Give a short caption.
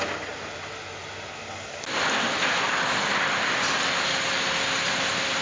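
Diesel engine of a tracked log loader running steadily while it loads logs onto a log truck.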